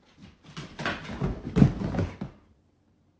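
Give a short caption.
A golden retriever scrambling onto a leather couch.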